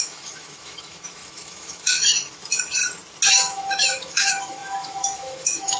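Metal utensil clinking against crockery: a string of sharp, irregularly spaced clinks starting about one and a half seconds in.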